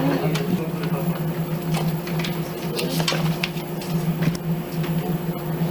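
Office room tone: a steady low hum with scattered light clicks and paper rustles as pages are turned.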